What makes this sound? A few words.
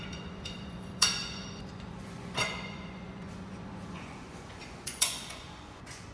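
angle grinder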